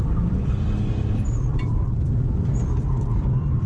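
Car engine running as the car is driven, heard from inside the cabin, its pitch rising and falling slightly with the throttle.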